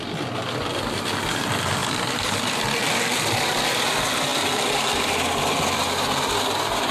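Marx toy electric steam locomotive running around the track, its small motor and gears whirring steadily. The sound grows louder as it comes nearest, about halfway through, and fades near the end.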